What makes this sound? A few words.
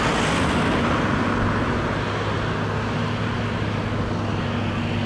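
engine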